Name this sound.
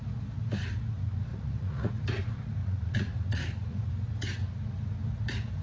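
chopsticks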